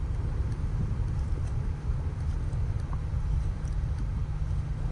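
Wind buffeting the camera microphone: a steady, loud, low rumble.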